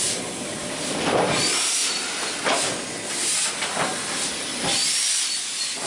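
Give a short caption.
Steam locomotive hissing steam.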